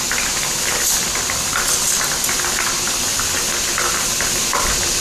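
Battered tempeh pieces deep-frying in a small pan of hot oil: a steady sizzle of bubbling oil with scattered small pops and crackles.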